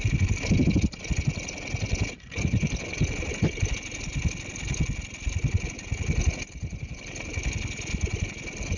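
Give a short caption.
Round file rasping back and forth in the notch of a rusty steel railroad spike, shaping the groove and undercut of a bottle opener. Steady repeated strokes.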